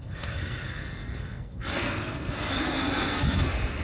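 A person breathing close to the microphone: fairly quiet at first, then a long, noisy breath from about halfway through, with a soft low bump near the end.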